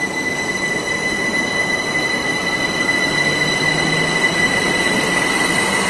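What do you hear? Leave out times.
London Overground Class 378 electric multiple unit pulling out of the platform. Its traction motors give a whine that rises in pitch as it gathers speed, and wheel and rail rumble grows as the carriages run past.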